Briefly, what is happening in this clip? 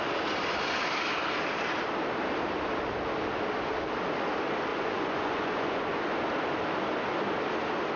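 Steady rushing roar of the churning tidal rapids of the Reversing Falls, going on without a break.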